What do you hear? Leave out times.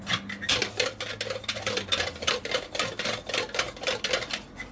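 Rolling pin worked back and forth over dough on a floured worktop, making a quick, uneven run of clicks and taps.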